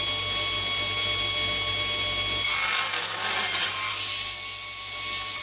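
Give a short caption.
Table saw running with a steady whine.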